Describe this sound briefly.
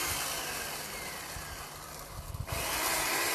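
Chainsaw cutting into a tree trunk.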